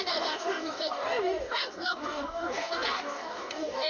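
Schoolchildren chattering and laughing, many voices talking over one another.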